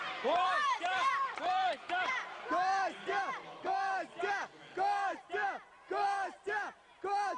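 Spectators shouting a rhythmic two-syllable cheer for a sanda fighter, a long rising-and-falling shout then a short one, about once a second, some seven times over.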